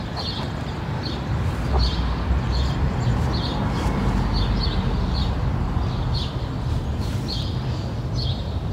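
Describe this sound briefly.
A bird chirping over and over in short high notes. Under it is a faint low rustle of potting soil sliding out of a plastic pot into a planter.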